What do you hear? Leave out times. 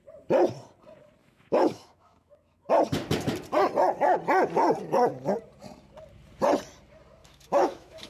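A dog barking aggressively.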